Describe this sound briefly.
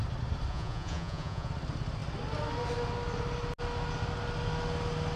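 Motorcycle engine running with a steady low rumble.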